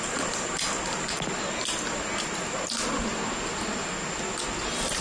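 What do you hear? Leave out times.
A man eating a rice meal by hand off a banana leaf: close chewing and wet mouth sounds with small clicks and squishes as his fingers knead the rice.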